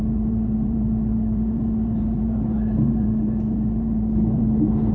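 Steady running rumble of a moving passenger train heard from inside the carriage, with a constant low hum.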